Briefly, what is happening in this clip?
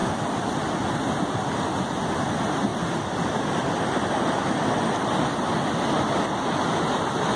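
Muddy floodwater rushing through a swollen stream channel in a steady, loud torrent.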